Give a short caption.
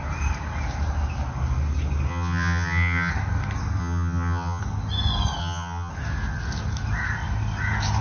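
Grey hornbills giving short calls at irregular intervals, with a couple of higher falling whistles, over a steady low rumble.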